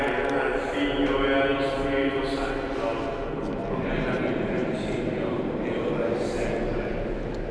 Perugia, Italy - inside the church
a minute inside the church while the mess was going on. reverbs.